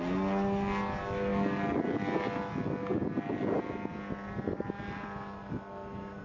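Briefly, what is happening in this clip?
Engine and propeller of a radio-controlled Yak 55SP aerobatic model plane droning in flight. The pitch keeps shifting as it manoeuvres.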